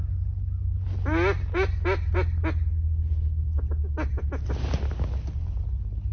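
Duck quacking in a quick run of about six quacks, then a few shorter, fainter quacks about three and a half seconds in, over a steady low rumble.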